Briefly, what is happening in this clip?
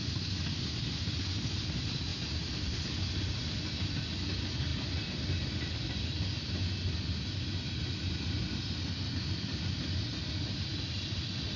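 Union Pacific freight train's covered hopper and tank cars rolling past.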